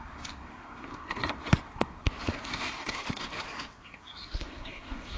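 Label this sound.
power window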